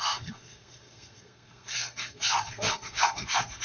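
Cotton-gloved fingers rubbing and brushing over the earcup of an Onikuma K20 gaming headset: faint, with a quick series of soft rubbing strokes, about three or four a second, starting about halfway in.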